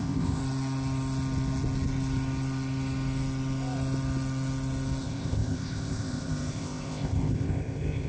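Small engine running at a steady speed, a constant drone that holds one pitch.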